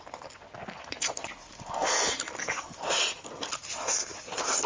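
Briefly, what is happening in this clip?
A person biting and chewing fried food close to a clip-on microphone: irregular crunches and mouth sounds, busier in two stretches.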